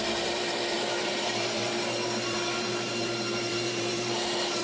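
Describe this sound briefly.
Table saw whining as its motor comes up to speed.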